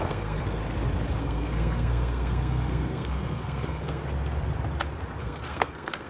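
A night insect chirps steadily, a rapid even run of high pulses that stops near the end, over a low background hum. A few soft taps and rustles come from a blanket being spread out over cardboard.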